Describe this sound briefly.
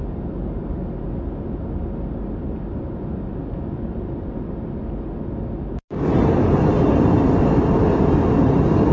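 Steady cabin noise of a jet airliner in cruise, the engine and rushing airflow heard from a window seat beside the wing-mounted engine.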